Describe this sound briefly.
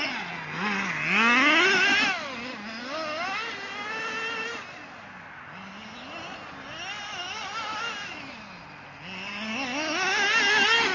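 Two-stroke nitro glow engine of a 2WD radio-controlled truck revving up and down as it drives and spins, its high pitch rising and falling again and again.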